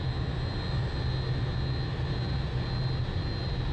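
Steady mechanical drone with a low hum and a constant thin high whine, unchanging throughout.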